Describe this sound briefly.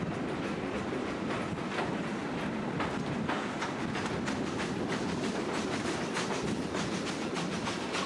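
Heritage passenger train running, carriage wheels clicking steadily over the rail joints over a continuous rumble of running noise.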